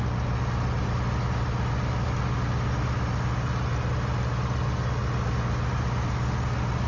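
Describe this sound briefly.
IHC 844-S tractor's four-cylinder diesel engine running steadily with a strong low drone, working while cutting fresh grass.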